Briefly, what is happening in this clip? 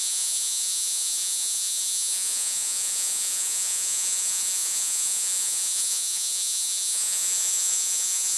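Vertical bandsaw cutting a 3/32-inch 52100 carbon steel knife blank along its profile: a steady hiss with a high whine that rises and falls in pitch.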